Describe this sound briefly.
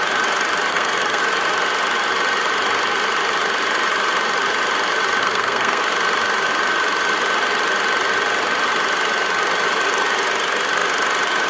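8mm film projector running: an even mechanical whir with a constant high whine, unchanging throughout.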